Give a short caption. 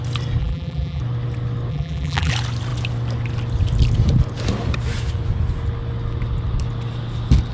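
Netting a hooked Australian salmon beside a plastic kayak: a splash as the landing net scoops it from the water.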